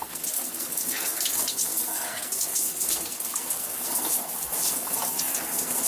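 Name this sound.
shower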